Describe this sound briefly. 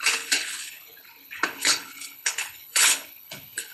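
Several sharp clicks and knocks of a frying pan on a stovetop grate.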